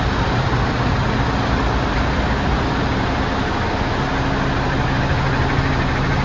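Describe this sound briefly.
Diesel engine of a MAN TGX 26.480 tractor unit idling steadily, a low even drone.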